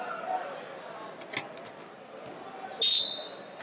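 A referee's whistle blast about three quarters of the way in, a short shrill tone that starts the wrestling bout. Under it, the din of a busy tournament hall: background voices and a few sharp knocks.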